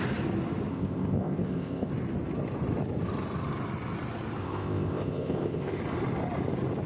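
Steady rumble and noise of a vehicle on the move.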